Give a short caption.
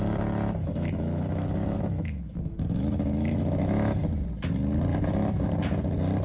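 ATV engine revving hard and repeatedly, its pitch climbing and falling, under heavy load as the quad churns through deep mud and water.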